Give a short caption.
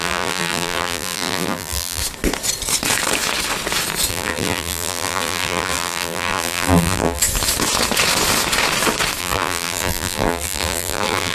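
Blocks of dyed, powder-coated gym chalk being squeezed and crumbled in bare hands: dense crisp crunching with frequent sharp snaps as the blocks break apart.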